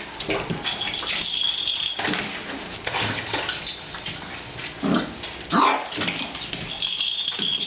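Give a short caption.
Puppies scampering and scuffling through cedar shavings, a steady crackly rustle of wood chips, with small yips and whines from the puppies.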